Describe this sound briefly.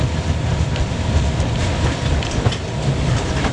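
Tram running along the line, heard from inside the passenger car: a steady low rumble with a steady tone over it and scattered knocks of the wheels over the track.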